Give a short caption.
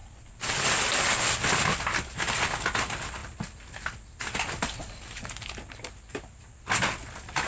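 Packaging being handled: crinkling and rustling in irregular bursts.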